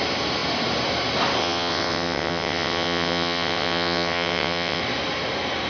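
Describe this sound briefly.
Steady rushing drone of electric blower machinery, with a few faint thin tones held over it. The level swells and dips gently.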